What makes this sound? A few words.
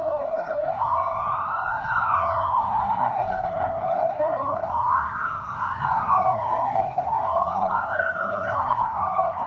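siren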